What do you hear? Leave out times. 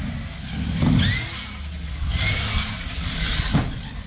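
Large-scale radio-controlled truck's motor revving up and down in bursts as it is driven hard and jumped, with a whine that rises and falls and sharp knocks now and then.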